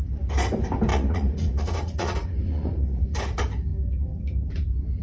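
Irregular light clicks and rustles of small objects and paper being handled, over a steady low hum.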